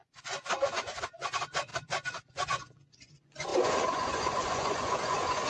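Quick rubbing, scraping strokes on wood for a couple of seconds. Then, about three and a half seconds in, an electric table saw starts suddenly and runs steadily with a whine.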